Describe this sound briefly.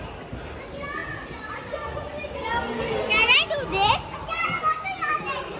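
Young children talking and calling out as they play, their high voices rising and falling.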